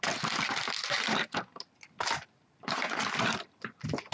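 A cardboard box of trading cards and its packaging being handled and opened by hand: irregular crinkling, rustling and scraping in several short spells.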